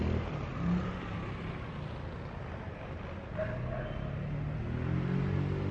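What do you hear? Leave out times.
Street traffic: a motor vehicle's engine running close by over a steady traffic hiss.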